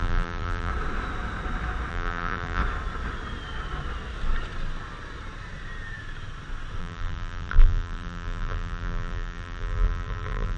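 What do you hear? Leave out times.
Suzuki Burgman 650 maxi-scooter riding, with its engine and drive whine under heavy wind rush on the onboard camera.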